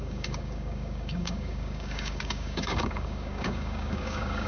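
Car running at low speed, heard from inside the cabin: a steady low engine and road hum. A few light clicks, with one sharp click about three and a half seconds in.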